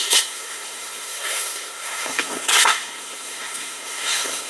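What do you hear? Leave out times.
Knife carving and splitting a piece of wood by hand: irregular sharp cracks, snaps and knocks as the blade bites and the wood splits, with short quiet gaps between strokes.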